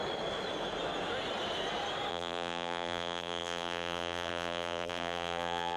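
Crowd applauding and cheering, with a high, slightly wavering whistle held over the noise.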